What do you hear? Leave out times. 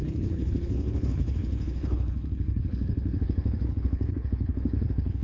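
Adventure motorcycle engine revving and pulling away.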